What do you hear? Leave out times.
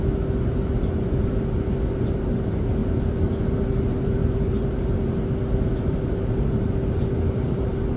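LG Multi V VRF outdoor unit running: a steady hum with one constant mid tone over a low rumble.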